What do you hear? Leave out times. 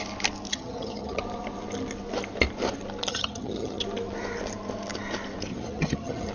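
Close-miked eating: chewing and biting on rice and a piece of chicken from chicken curry eaten by hand, with many short mouth clicks and smacks.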